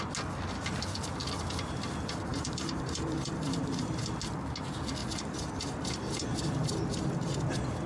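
Irregular light clicks and ticks from a gloved hand working at the oil pan's drain plug, over a steady low hum. The two sharpest clicks come in the first half-second.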